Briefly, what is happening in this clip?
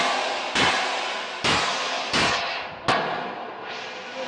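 Hammer blows on steel plate.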